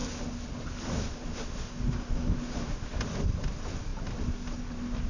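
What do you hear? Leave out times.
Wind buffeting the microphone and water rushing and splashing along the hull of a Flying Dutchman dinghy under sail, with a steady low hum that drops out and returns.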